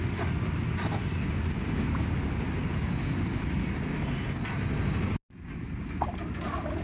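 Steady low rumble of roadside traffic noise, cut off briefly about five seconds in, with a few faint light clicks after it.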